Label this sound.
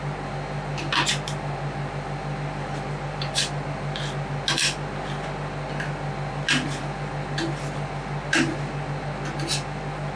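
spatula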